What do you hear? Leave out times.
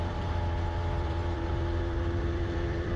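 Vintage Hodaka motorcycle's single-cylinder two-stroke engine running steadily at road speed, heard from on the bike. The engine note dips and recovers several times.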